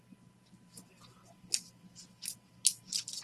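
Trading cards being handled and slid against one another by hand: a few faint, short clicks and scrapes, mostly in the second half.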